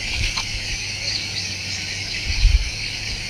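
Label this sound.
insects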